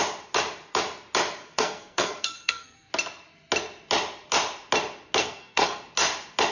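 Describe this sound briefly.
Hand hammer beating on a front-tine tiller's sheet-metal chain case on a steel anvil.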